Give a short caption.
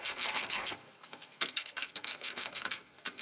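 Socket ratchet clicking as the wheel bolts are run in and tightened.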